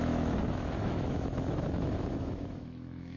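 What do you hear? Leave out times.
Tillotson 212 single-cylinder go-kart engine with a Stage 1 kit, running hard on a lap.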